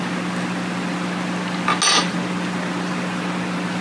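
A metal spoon set down, giving a single sharp clink about halfway through, over a steady low hum of room noise.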